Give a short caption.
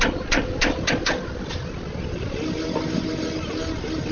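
Metal-on-metal work at a truck's leaf-spring shackle.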